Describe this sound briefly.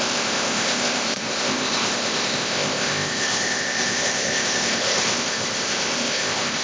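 DMG Mori Seiki mill-turn machining center running a turning cut on a spinning metal part.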